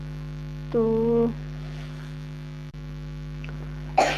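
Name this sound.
cough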